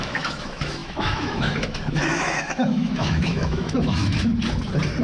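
A person shuffling backwards through shallow muddy water in a tight mine passage: irregular splashing, scraping and squelching. Strained, breathy voice sounds join in about halfway through, and laughter comes right at the end.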